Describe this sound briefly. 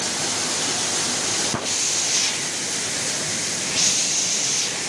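Steady rushing, hissing din of a PE/PP plastic-flake sorting line at work, from the optical colour sorter and its feeders and conveyors.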